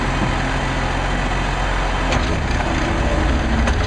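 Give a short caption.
Automated side-loader garbage truck's diesel engine running steadily while its hydraulic arm works, with scattered clanks of the lifting gear and carts.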